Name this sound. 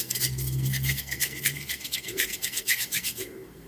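hand rubbing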